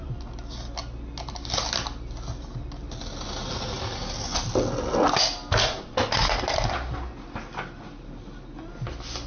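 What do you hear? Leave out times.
Computer keyboard being typed on, in irregular clicks and taps.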